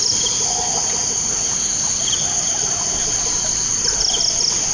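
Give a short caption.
Steady chorus of insects in grassland.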